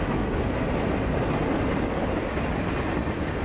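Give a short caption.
Freight train cars (centerbeam flatcars, boxcars and tank cars) rolling steadily past: a continuous rumble of steel wheels on the rails.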